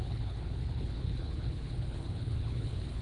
Nangan Township, Taiwan - On a yacht
Aboard yacht, Sound of the waves